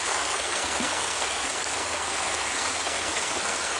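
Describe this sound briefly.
Alpine mountain creek rushing with a steady, even wash of water.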